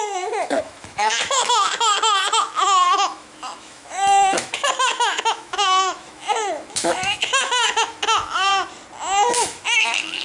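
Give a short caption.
Baby laughing in repeated bursts of high-pitched, pulsing giggles, with babbling and short pauses in between.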